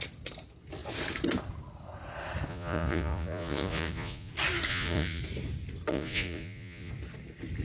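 Shimano Calcutta 51XT baitcasting reel being handled and adjusted by hand: scattered sharp clicks and knocks of its parts, over a steady low rumble.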